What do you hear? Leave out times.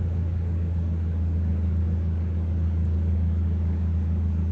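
A steady, loud, low machine drone with a constant hum.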